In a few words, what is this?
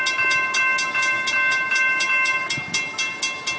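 crossing bell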